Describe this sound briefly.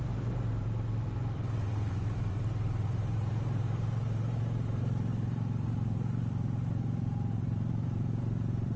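ATV engine running at a steady low speed with an even, low-pitched hum as the four-wheeler wades through creek water.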